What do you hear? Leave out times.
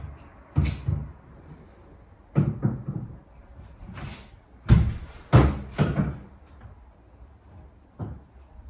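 Drinking glasses being set down one by one on a table: a string of irregular knocks and light clinks.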